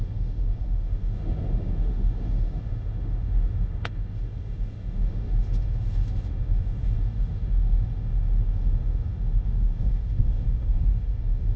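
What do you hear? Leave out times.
Inside a moving car on a wet road: steady low engine and road rumble.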